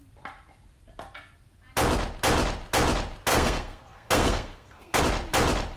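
Seven loud gunshots fired in quick succession, each with a short echoing tail.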